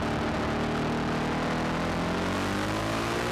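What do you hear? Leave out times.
Supermoto motorcycle engine heard from on board, its pitch repeatedly climbing under acceleration and dropping back off the throttle into corners, under constant wind rush on the microphone.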